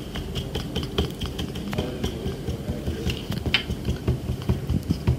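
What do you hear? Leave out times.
Yellow felt-tip marker tapped against paper again and again, a faint, quick, uneven run of taps as it stipples small dots.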